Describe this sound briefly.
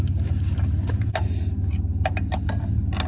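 Open-end wrench clinking against a brass air-line fitting as the fitting is threaded and tightened onto a truck transmission's splitter valve: many short, sharp, irregular metallic clicks over a steady low hum.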